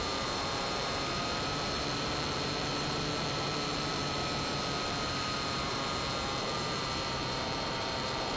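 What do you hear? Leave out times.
Radio-controlled model airplane's motor and propeller running steadily in flight, heard from a camera mounted on the plane: a constant high whine that wavers slightly in pitch as the plane manoeuvres, over a steady rush of air.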